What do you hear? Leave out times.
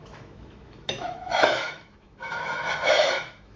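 A baby vocalizing in several short, loud bursts, with the odd clink of a glass pot lid knocked on the floor.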